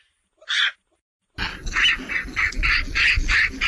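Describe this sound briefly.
Macaque calls.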